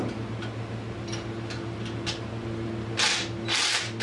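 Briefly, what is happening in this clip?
Cordless impact wrench run in short bursts to tighten the bolts of an ATV's rear axle carrier.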